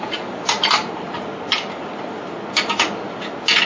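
Scattered metallic clinks and clanks as wrenches tighten the steel tailstock of a homemade wood lathe. Some come singly and some in quick clusters.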